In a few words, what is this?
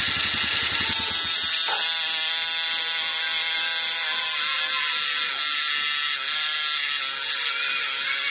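motorcycle engine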